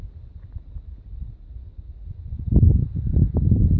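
Wind buffeting the camera's microphone: an irregular low rumble that swells into a louder gust a little under three seconds in.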